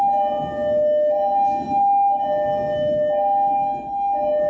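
Two-tone alarm of a ship's engine room. A higher and a lower tone take turns, each held about a second, until it cuts off abruptly with a click near the end.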